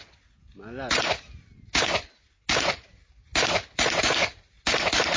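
A UTAS 9mm carbine firing Sellier & Bellot 9mm rounds: about a dozen sharp shots, spaced under a second apart at first, then a quick run of five shots near the end.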